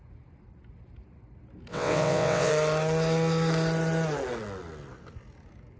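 Ferrex battery-powered string trimmer starting suddenly about one and a half seconds in and running at a steady whine for a couple of seconds, spinning its nylon cutting line. It then winds down, the pitch falling as the motor coasts to a stop.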